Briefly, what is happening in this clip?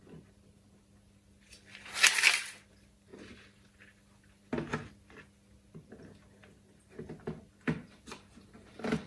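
Aquarium filter media being rinsed with water: a long spell of rapidly pulsing splashing.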